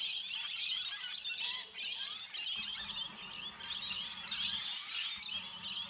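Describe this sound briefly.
A flock of lorikeets calling in a dense, continuous, high-pitched chatter.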